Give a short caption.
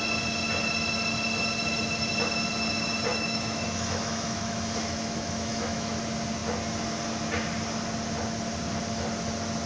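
Airport Railroad (AREX) IGBT-VVVF electric train approaching through the tunnel.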